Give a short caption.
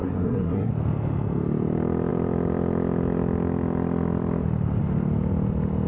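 Motorcycle engine running while riding.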